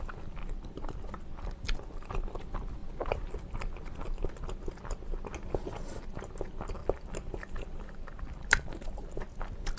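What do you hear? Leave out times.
Close-miked chewing and biting: soft, wet chewing of spicy noodles.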